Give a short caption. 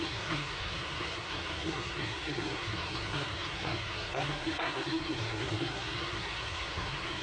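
Prawns shallow-frying in hot oil in a kadai: a steady sizzle with a few sharp pops of spattering oil.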